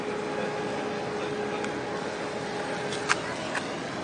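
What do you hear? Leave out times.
Steady distant harbour machinery hum with a couple of faint held tones.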